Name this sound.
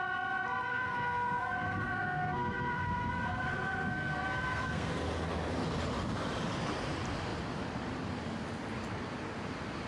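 siren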